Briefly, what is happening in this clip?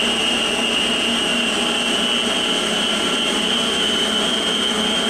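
Electric kitchen mixer running steadily at one speed, beating cake batter of flour and siriguela pulp, with a steady high whine over its motor hum.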